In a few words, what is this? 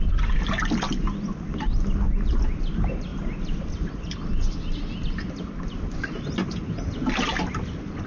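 water lapping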